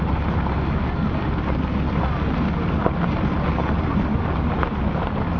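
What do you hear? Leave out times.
Steady loud noise, a low rumble under a crackling hiss.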